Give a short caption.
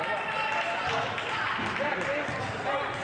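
Basketball dribbled and bouncing on a hardwood gym floor, with the overlapping shouts and chatter of players and spectators echoing in a large gym.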